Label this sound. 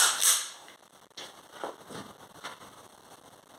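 airsoft pistol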